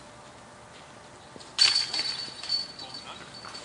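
A disc golf disc hitting the chains of a metal basket about two seconds in: a sudden metallic crash of chains that jingles and rings, with a few smaller clinks as it fades over the next two seconds.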